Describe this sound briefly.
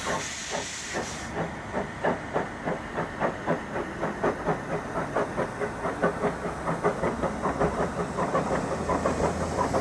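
Small saddle-tank steam locomotive pulling away.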